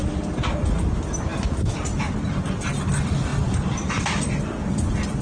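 A dog whimpering.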